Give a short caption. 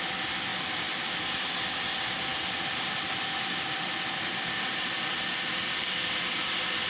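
Intercity diesel coach engine running steadily as the bus pulls away from its bay, with a constant hum.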